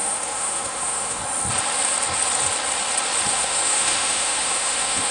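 A steady, high-pitched insect chorus with a faint regular pulse, over a soft even hiss that grows slightly louder about one and a half seconds in.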